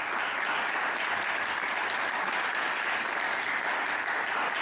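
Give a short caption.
Audience applauding.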